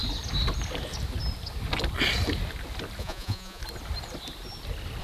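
Wind rumbling on the microphone over water lapping against a boat hull, with a brief louder noise about two seconds in.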